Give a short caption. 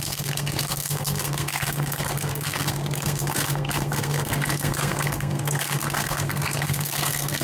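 Clear plastic wrap crinkling as it is peeled and crumpled off a new speed cube by hand, an irregular crackling throughout.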